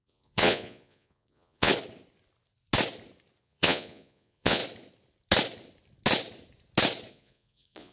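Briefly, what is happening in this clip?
FK BRNO 7.5 Field Pistol fired in a steady string of nine shots.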